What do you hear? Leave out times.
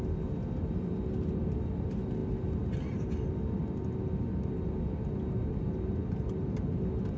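Cabin noise of an Airbus A320neo taxiing: a steady low rumble from the engines at idle and the rolling of the airliner, with an even, pulsing hum running through it.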